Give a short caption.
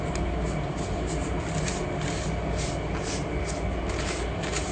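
Sheets of paper being handled and rustled on a tabletop.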